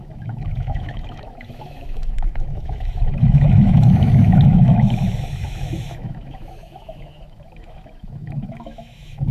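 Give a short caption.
A scuba diver breathing through a regulator underwater.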